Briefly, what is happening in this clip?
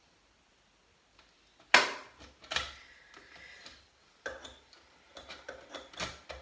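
Plastic parts of an electric citrus juicer being handled, fitted together and set down on a countertop: scattered clicks and knocks.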